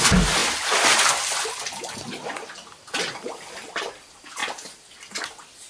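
A fishing magnet on a rope hits the water at the bottom of a well with a loud splash and a deep plop, which trails off over the next couple of seconds. Smaller splashes and drips follow about once a second.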